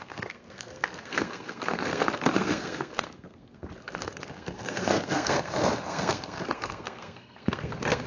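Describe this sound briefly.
Wrapping paper and a mailing envelope crinkling and rustling as they are pulled apart by hand, in a string of uneven bursts.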